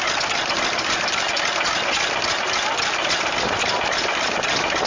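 Ruston Hornsby stationary engine running steadily, a fast, even clatter of mechanical knocks.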